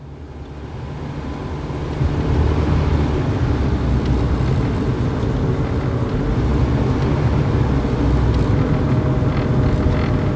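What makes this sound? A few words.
rumble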